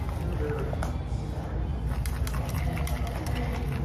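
Tint brush stirring and scraping hair colour in a plastic mixing bowl, with a few sharp clicks as it knocks against the bowl's side.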